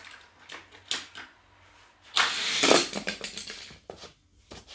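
Light plastic clicks from the start gate of a Hot Wheels multi-lane track, then, about two and a half seconds in, a loud rattling rush lasting under a second as die-cast toy cars run down the plastic track and through the end box, followed by scattered light knocks.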